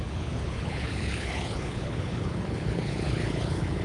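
A steady low outdoor rumble with no distinct event.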